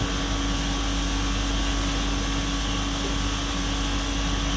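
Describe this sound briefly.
Steady room hum, like air conditioning running.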